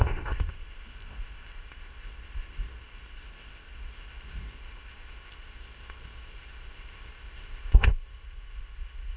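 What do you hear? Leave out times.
Muffled underwater sound picked up by a submerged camera: a steady low rumble and hum, with a few dull knocks.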